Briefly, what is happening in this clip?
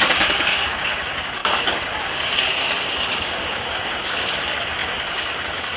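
Advance Rumely steam traction engine running under load, driving a circular sawmill by a flat belt, with a fast, even beat.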